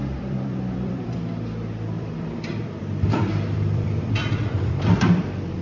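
A machine's engine running steadily, with several sharp metallic knocks and clanks, the loudest near the end.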